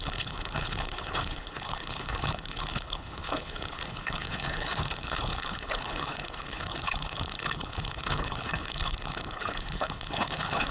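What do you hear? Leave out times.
Bicycle ridden along a rough track through tall dry grass: a steady rustling noise with scattered clicks and rattles from the bike.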